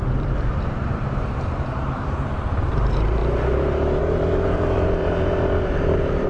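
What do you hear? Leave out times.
Yamaha scooter pulling away and riding along a road: engine running under heavy wind rumble on the microphone.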